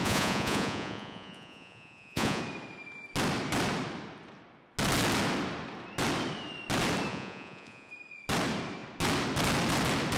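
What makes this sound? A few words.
firecrackers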